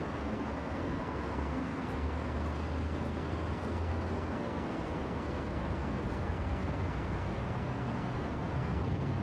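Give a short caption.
Steady loud din of a Mexico City Metro station.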